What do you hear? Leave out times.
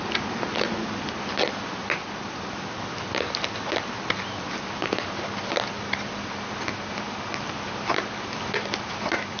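A cat chewing on the packaging tag of a pet bed.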